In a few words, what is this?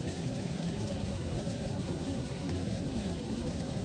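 combine harvester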